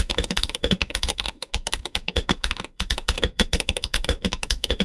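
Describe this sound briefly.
Fast, continuous typing on an RK84 mechanical keyboard fitted with RK Yellow linear switches and ABS doubleshot OEM-profile keycaps: a dense, steady stream of keystroke clacks.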